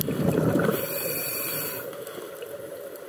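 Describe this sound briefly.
Scuba diver breathing through a regulator underwater.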